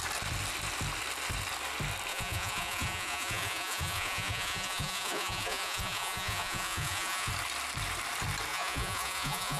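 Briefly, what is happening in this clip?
Skin-on chicken legs and thighs sizzling steadily as they brown in their own fat in a pot. A few sharp clicks and scrapes of metal tongs turning the pieces.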